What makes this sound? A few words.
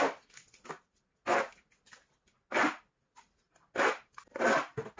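shovel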